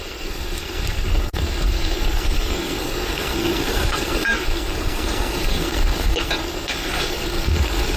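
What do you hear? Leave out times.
Metal ladle clinking and scraping against a metal pot while stirring an onion-tomato masala frying in oil, with a steady sizzle underneath.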